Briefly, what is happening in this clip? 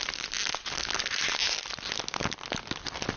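Plastic wrapper of a Prinzen Rolle biscuit pack crinkled and squeezed in the hands close to the microphone, making a dense, unbroken run of sharp crackles.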